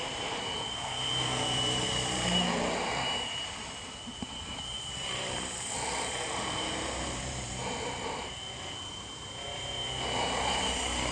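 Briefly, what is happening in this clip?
Small electric RC helicopter, a belt-drive-modified Funcopter, in flight.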